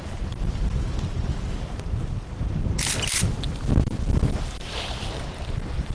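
Wind buffeting the microphone aboard a fishing boat on a windy, choppy sea: a steady low rumble, with a couple of sharp clicks about two and a half seconds in.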